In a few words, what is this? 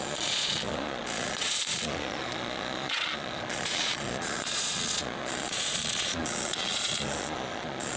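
welder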